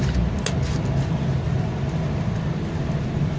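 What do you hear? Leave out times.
Hands handling and squeezing yellow slime on a tabletop.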